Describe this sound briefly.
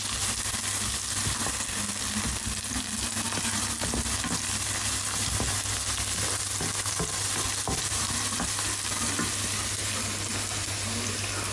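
Sliced onions sizzling in hot oil in a frying pan as they brown, with scattered clicks and scrapes of stirring. A steady low hum runs underneath.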